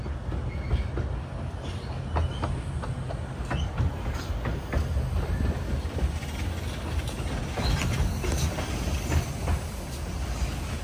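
Miniature 15-inch-gauge passenger train of the Romney, Hythe & Dymchurch Railway running along the track: a steady low rumble of the carriage, with irregular clicks and knocks from the wheels on the rails.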